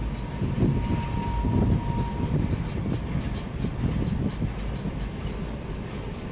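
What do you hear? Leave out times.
CSX mixed freight train's cars rolling through a grade crossing, heard from inside a stopped car.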